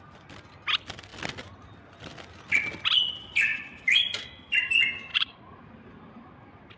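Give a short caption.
Male common bulbul singing: short, loud chattering phrases.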